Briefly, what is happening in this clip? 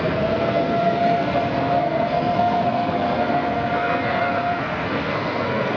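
Turbofan engines of a STARLUX Airbus A330neo running as the airliner rolls along the runway.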